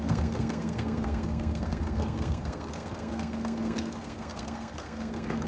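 Pole-and-line tuna boat at work: a steady rushing hiss of water spray and splashing, over the boat's steady engine hum, with many short sharp slaps and knocks as tuna hit the deck.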